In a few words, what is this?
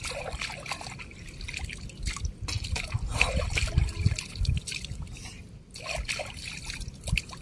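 water splashing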